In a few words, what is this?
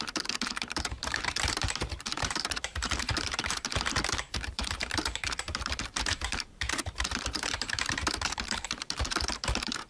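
keyboard typing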